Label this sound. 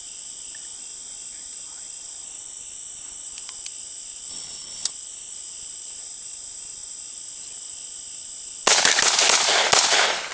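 gunshot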